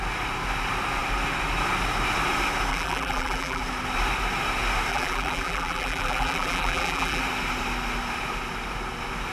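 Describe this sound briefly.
A vehicle under way on the road.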